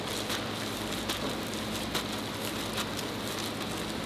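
Gloved hands spreading and pressing cooked rice over a sheet of dried laver on a bamboo rolling mat, with faint scattered clicks and crackles, over a steady hiss and a low steady hum of kitchen background.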